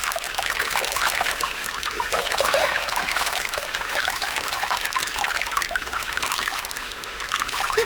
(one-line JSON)
{"title": "river Drava, Loka - stone and river", "date": "2015-05-31 16:05:00", "description": "new (from winter 2015) artificial water canal in the old river bed, rapids flow, river waves", "latitude": "46.48", "longitude": "15.76", "altitude": "233", "timezone": "Europe/Ljubljana"}